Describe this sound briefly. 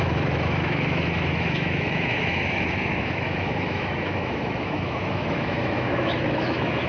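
Steady road traffic noise.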